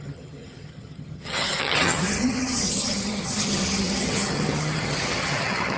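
A firework ground spinner (Comet 'Geisterstunde') burning and spinning: a loud hiss starts about one and a half seconds in, with a low humming tone that rises briefly and then holds steady while it turns, and the hiss stops at the end. It spins freely rather than sticking.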